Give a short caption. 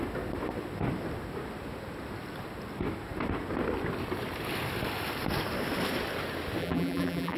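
Aerial fireworks display: shells bursting with sharp bangs over continuous crackling, many in quick succession.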